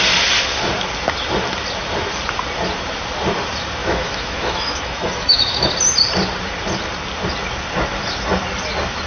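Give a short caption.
Distant steam locomotive working a train, its exhaust beating in a steady rhythm of chuffs.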